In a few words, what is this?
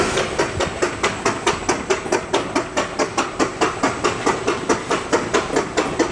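machine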